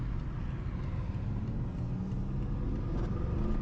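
Engine and tyre noise inside a moving BMW sedan's cabin, with the engine note climbing as the car accelerates about three seconds in.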